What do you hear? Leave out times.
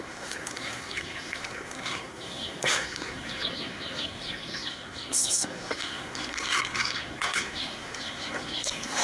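Small birds chirping in many short, high notes, with a few sharp clicks or knocks among them.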